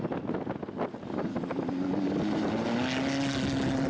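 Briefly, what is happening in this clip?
Off-road race buggy engine revving hard, its pitch repeatedly climbing and falling back with the throttle, over several cut-together passes.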